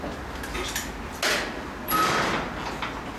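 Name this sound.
knocks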